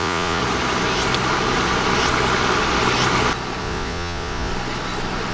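Makita CF301DZ cordless fan running, a steady even rush of air that breaks off abruptly about three and a half seconds in.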